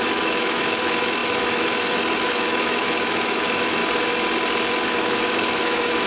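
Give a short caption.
Home-movie film projector running: a steady mechanical whir with a fast, even rattle.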